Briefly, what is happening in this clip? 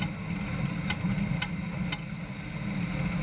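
Vehicle driving along a gravel dirt road: steady engine and road noise with a heavy low rumble and frequent short sharp clicks and rattles.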